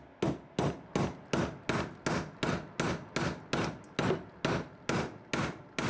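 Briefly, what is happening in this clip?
Hammer blows driving a bolt-extractor socket down onto a seized, rounded-off brake bleeder screw on a rusty caliper, metal striking metal.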